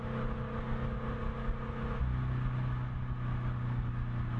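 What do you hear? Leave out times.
Subaru BRZ's 2.0-litre flat-four running through unequal-length headers and a Perrin 2.5-inch resonated exhaust while cruising at steady speed, heard at the rear bumper over road noise.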